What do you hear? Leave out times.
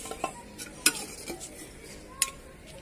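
Metal ladle scraping and clinking against a metal cooking pot and a small metal bowl as curry is scooped out and served, with several sharp clinks.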